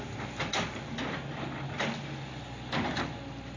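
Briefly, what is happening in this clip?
Hitachi hydraulic excavator's diesel engine running steadily as the machine tracks and turns over muddy ground.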